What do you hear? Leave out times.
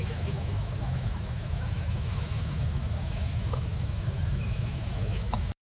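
Steady, shrill chorus of insects holding two constant high pitches, over a low rumble.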